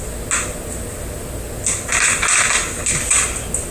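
Quick clicks and clinks of kitchen dishes and utensils handled on a counter, thin and tinny as if played through a phone's speaker. There is a single click about half a second in and a busy cluster of clatter in the second half.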